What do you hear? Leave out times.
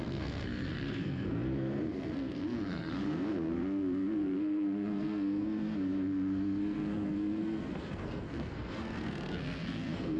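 Onboard sound of a factory KTM MX2 motocross bike's 250 cc single-cylinder four-stroke engine at race pace, heard from a helmet camera.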